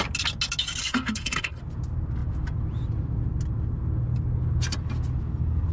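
A quick run of metallic jingling clicks for about the first second and a half, then a few scattered clicks over a steady low hum.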